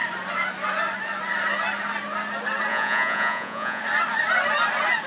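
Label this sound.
goose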